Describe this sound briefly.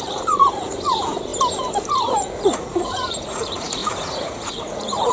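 Young Italian greyhound puppies yipping and whining as they play.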